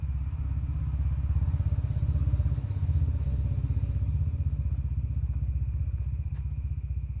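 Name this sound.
rumble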